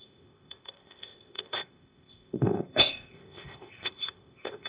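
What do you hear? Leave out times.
Hand tools and small metal parts clinking, tapping and clattering against the engine's metal parts: irregular sharp clicks in clusters.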